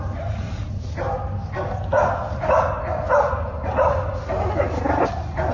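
Litter of newborn puppies, just over a week old, whimpering and squealing in a run of short high cries, roughly two a second.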